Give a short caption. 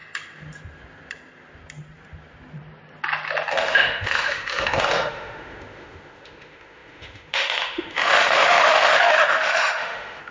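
Glass marbles rolling and clattering down a HABA wooden marble-run slope and into a toy container truck, in bursts.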